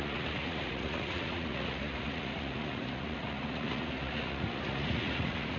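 Wind buffeting the microphone over a choppy sea, with waves washing against a concrete harbour breakwater, under a faint steady low hum.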